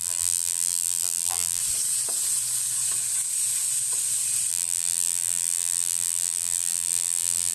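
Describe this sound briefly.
Pieces of meat sizzling steadily in oil in a frying pan, with scattered light clicks and scrapes of a spatula stirring them against the pan.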